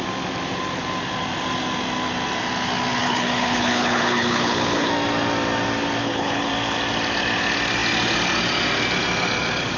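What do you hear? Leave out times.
Heavy diesel trucks grinding up a steep, winding hill, their engines straining under load, with the engine pitch rising and falling as they pull up the grade.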